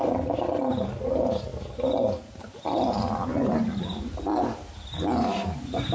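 Leopards growling during mating: a series of rough, rasping growls about a second apart.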